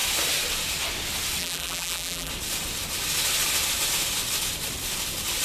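Coarse granulated sugar pouring out of a plastic bag into a plastic barrel: a steady hiss of sliding grains.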